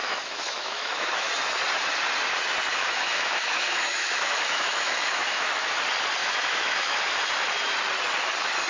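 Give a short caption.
Steady wind and road noise rushing over the microphone of a Suzuki SV400S motorcycle under way.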